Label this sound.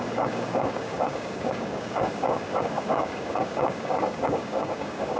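owl chick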